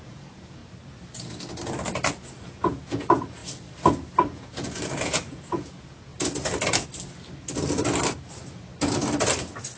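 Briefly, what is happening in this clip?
Scissors snipping through stiff needlepoint canvas: an irregular string of short, crisp cuts.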